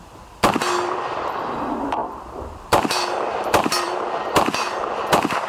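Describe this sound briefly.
Alexander Arms .50 Beowulf AR-15 rifle firing seven shots.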